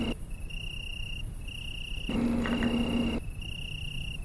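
Crickets chirping in even pulses at one steady pitch, about one chirp a second, as night-woods ambience. A lower hissing drone with a hum joins in at the very start and again about halfway through.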